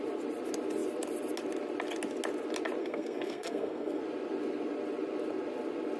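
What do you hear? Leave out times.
Dough being pressed and rolled out by hand on a stone countertop: soft squishy handling with scattered sharp taps and clicks, over a steady low hum.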